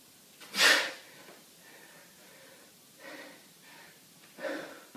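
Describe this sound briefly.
A man breathing out hard and sharply while swinging a dumbbell.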